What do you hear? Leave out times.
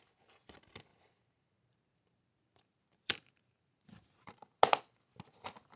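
Plastic DVD cases being handled: a series of sharp clicks and snaps from the cases opening, closing and knocking, with rustling and crinkling of plastic in between.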